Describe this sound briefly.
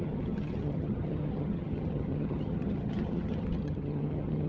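Steady low rumble of an Airbus A320 taxiing, its CFM56 turbofan engines at idle, heard inside the passenger cabin.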